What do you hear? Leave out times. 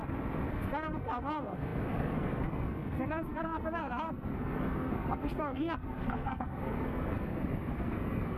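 Honda CB600F Hornet's inline-four engine with an Atalla 4x1 exhaust, running at highway cruising speed under heavy wind noise.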